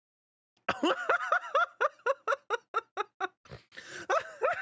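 A man laughing hard after about a second of silence: a fast run of short pitched bursts, about six a second, growing denser and more breathless near the end.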